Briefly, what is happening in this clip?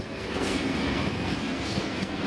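Freight train of covered hopper wagons rolling past at speed: a steady loud rumble of steel wheels on rail, with clickety-clack and scattered sharp clicks as the wheels cross rail joints.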